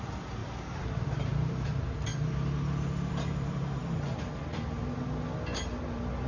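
Motor vehicle engine running close by, its pitch rising and falling as it moves, with a few light clicks in between.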